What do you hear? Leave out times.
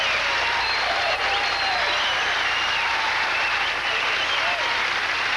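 A hose vacuum cleaner running with a steady hum and whine.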